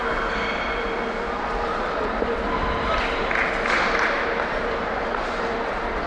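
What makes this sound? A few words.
table tennis ball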